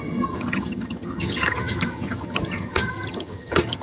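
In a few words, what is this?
spoon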